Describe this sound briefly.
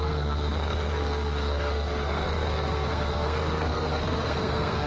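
Electric motors and propellers of a multirotor drone running steadily, heard close up from its onboard camera: a constant hum whose pitch wavers slightly as the drone holds and adjusts its flight.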